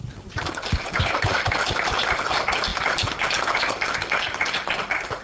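Audience applauding: a spatter of many hand claps that starts about half a second in, holds for some four seconds and dies away near the end.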